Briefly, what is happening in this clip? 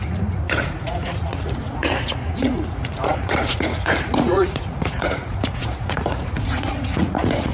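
Pickleball rally: paddles striking a hard plastic pickleball, a quick run of sharp pops at irregular intervals.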